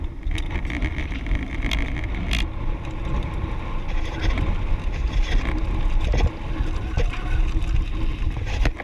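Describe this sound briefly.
Mountain bike rolling down a dirt and gravel trail: tyres crunching and the bike rattling and knocking over bumps, with a steady wind rumble on the handlebar camera's microphone.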